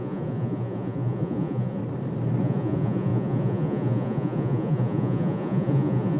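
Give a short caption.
Atlas ICBM's liquid-fuelled rocket engines roaring at ignition and liftoff from the launch stand.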